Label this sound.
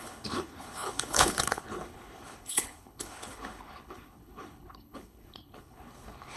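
chewing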